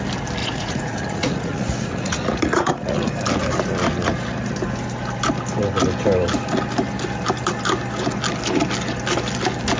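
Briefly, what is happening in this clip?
Water poured from a plastic scoop into a stainless steel bowl of dry dog kibble and stirred in, with a turtle tank's filter running steadily in the background.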